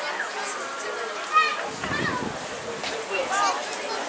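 Players and spectators shouting and talking across an open rugby field, heard from a distance. There is a short thump about one and a half seconds in, followed by a brief low rumble.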